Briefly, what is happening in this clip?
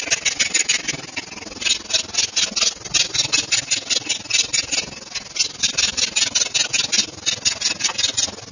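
Hand socket ratchet clicking rapidly in runs, with short pauses between, as ring gear bolts are run down into a differential case.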